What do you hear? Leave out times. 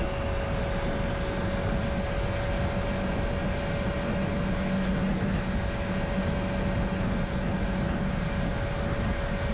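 Kawasaki Ninja ZX-25R's 250 cc inline-four engine running at steady high revs under way.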